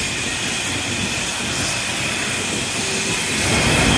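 City traffic on a rain-wet road: a steady hiss of tyres on wet asphalt, growing louder near the end as a car comes closer.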